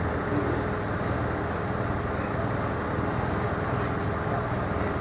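Steady low drone of parked emergency vehicles' engines idling, an even hum with no change.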